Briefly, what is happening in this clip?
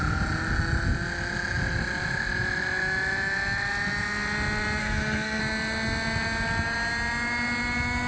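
Radio-controlled model helicopter spooling up for take-off.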